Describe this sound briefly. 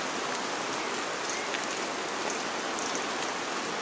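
Steady, even rush of a wide, fast-flowing river, with a few faint scattered clicks and ticks.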